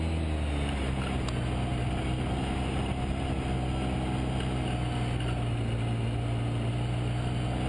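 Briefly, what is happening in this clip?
Quad (ATV) engine running steadily at low speed.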